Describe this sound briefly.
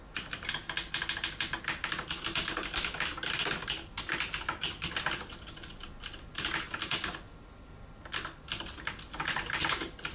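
Typing on a computer keyboard.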